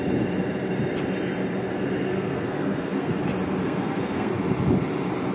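Steady rumbling noise on the open deck of a moving LPG tanker: wind buffeting the microphone over a low, even hum from the ship's machinery.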